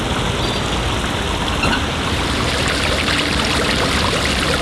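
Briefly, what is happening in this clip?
River water running and trickling, a steady rush.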